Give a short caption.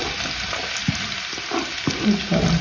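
Chopped onion sizzling as it goes into hot cooking oil in a metal pot, a steady frying hiss. Light clicks and scrapes of a wooden spoon against the pot come through it now and then.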